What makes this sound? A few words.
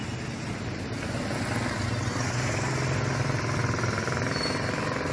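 vehicle engines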